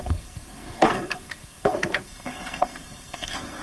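Sharp wooden knocks, about one a second, four in all, then softer wooden clatter as a freshly turned birch bowl on its mandrel is knocked loose and lifted out of a pole lathe.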